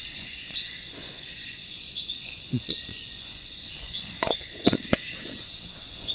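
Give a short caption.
Crickets and other night insects chirring steadily, with scattered short clicks, crackles and knocks close by.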